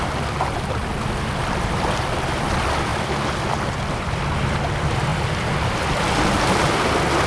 Xikou, Tamsui Dist., 新北市 - On the coast
On the coast, Sound of the waves
Zoom H2n MS+XY
New Taipei City, Tamsui District, November 2016